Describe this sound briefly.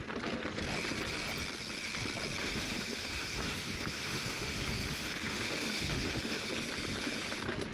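Mountain bike rolling down a dirt singletrack: tyre noise and the bike's rattles over the ground, with the rear hub's ratchet clicking as it coasts.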